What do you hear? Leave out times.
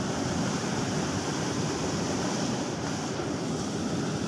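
Fast, turbulent river water rushing below a waterfall as a loud, steady wash of noise.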